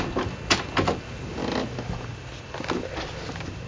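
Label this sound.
cat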